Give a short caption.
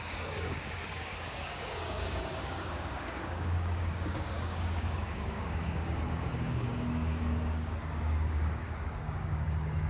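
Steady low rumble of vehicle engines and traffic, with a deep engine hum that shifts in pitch now and then.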